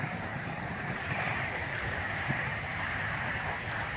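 Steady outdoor background noise with a ragged low rumble of wind on the microphone and no distinct event standing out.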